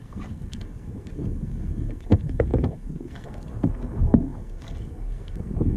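Water sloshing against a fishing kayak with wind rushing on the microphone, as a small hooked redfish is brought alongside and lifted. A few sharp knocks and splashes come between about two and four and a half seconds in.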